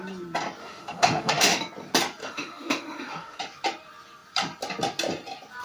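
Irregular clicks, clinks and knocks of small hard objects being handled, several in quick succession.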